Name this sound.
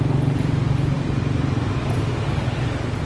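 engine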